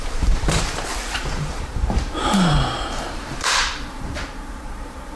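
A few short knocks with a brief falling creak in the middle and one sharp knock about three and a half seconds in.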